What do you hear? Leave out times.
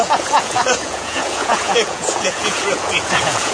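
Shallow river water rushing and splashing around legs wading and a wooden dugout canoe being pushed upstream through it, with wind buffeting the microphone.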